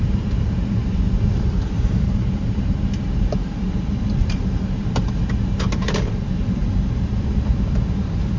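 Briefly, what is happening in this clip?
Car interior noise while driving slowly: a steady low engine and road rumble.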